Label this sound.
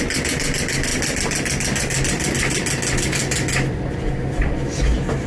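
wind-up toy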